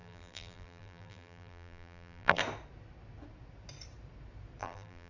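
Metal spoon clinking against a glass spice jar and a ceramic bowl as dried herbs are scooped out, with a few light clinks and one much louder knock about two seconds in.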